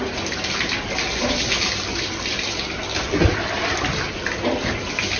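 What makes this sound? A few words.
poured water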